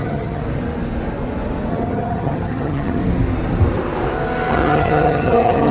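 Formula 1 car's 1.6-litre V6 turbo-hybrid engine running at speed on the circuit. The engine note grows louder and rises slightly in pitch from about four seconds in as a car approaches.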